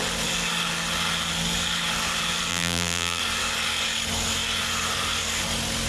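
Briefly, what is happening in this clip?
Electric motor of a cue-making lathe running steadily while a sanding carriage rubs along the spinning wooden cue shaft.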